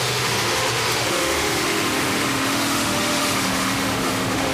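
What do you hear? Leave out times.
Formula Offroad buggy's engine revving hard under full load while climbing a steep dirt slope. It is loud throughout.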